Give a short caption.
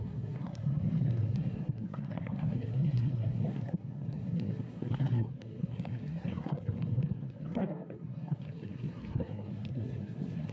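Muffled underwater noise.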